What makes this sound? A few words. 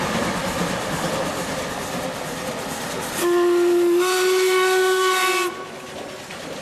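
steam whistle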